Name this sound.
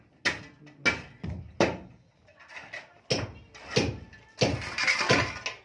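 knocking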